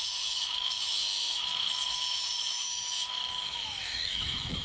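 Handheld angle grinder running at full speed with a steady high whine, cleaning up the cut on a plastic lock sleeve. About three and a half seconds in it is switched off and winds down.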